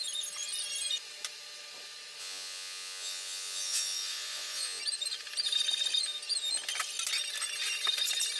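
Sped-up sound of bar clamps and tools being handled on a workbench while a wooden handle is clamped: sharp metal clicks and clinks, with a quick cluster of them near the end, over fast high-pitched chatter.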